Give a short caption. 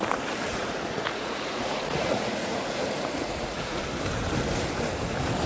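Sea waves washing and breaking against a rocky shore, with wind buffeting the microphone and a few faint clicks.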